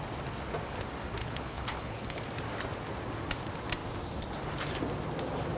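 Wagyu tri-tips sizzling as they are laid on a hot Santa Maria grill grate over lump charcoal: a steady hiss with scattered sharp crackles.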